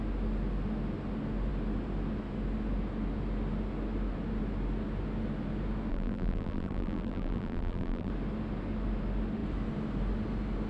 Stadt-Mitte, Düsseldorf, Deutschland - Düsseldorf, Discothek Nachtresidenz
Inside the empty two floor hall of the discothek Nachtresidenz ( a former old cinema) - The sounds of the refrigerators and ventilaltion reverbing in the big and high brick stone wall place. At the end an ambulance sirene that comes in from the main street outside.
This recording is part of the intermedia sound art exhibition project - sonic states
soundmap nrw -topographic field recordings, social ambiences and art places